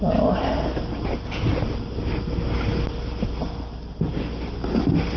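Cardboard shipping box flaps being lifted and handled, with faint rustling and scraping, a sharp click about halfway through and a knock about a second later.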